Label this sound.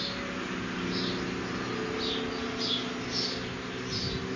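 bird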